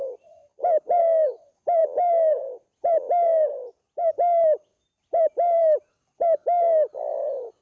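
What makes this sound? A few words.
dove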